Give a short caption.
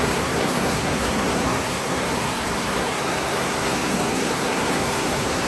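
Underground cave waterfall and stream: a loud, steady rush of falling water splashing over rocks close by.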